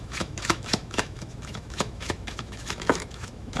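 A deck of tarot cards being shuffled by hand, the cards slapping together in quick, irregular clicks, several a second, as the reader shuffles for a clarifying card.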